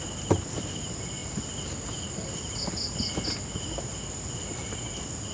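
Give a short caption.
Crickets and other night insects: a steady high-pitched trill.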